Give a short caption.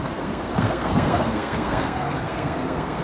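Shallow river running over stones.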